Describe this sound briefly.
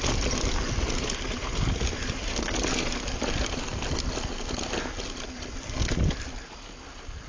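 Mountain bike riding fast down a dry dirt trail: tyres rumbling over loose dirt, the bike rattling over bumps, and wind rushing on the microphone. A sharp knock comes late on, as from a hard bump.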